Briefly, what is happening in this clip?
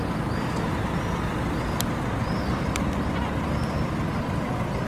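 Steady city traffic rumble, with small birds chirping high and often above it.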